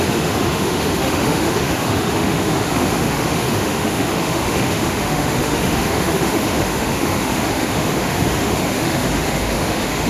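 A river in flood, a fast, muddy torrent of high water after heavy rain, rushing in a steady, unbroken roar.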